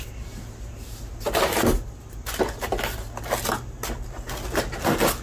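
Unboxing handling noise: plastic vacuum accessories and their packaging being picked up and moved. It makes a scattered series of clicks, rustles and crinkles, with one sharper knock about two seconds in.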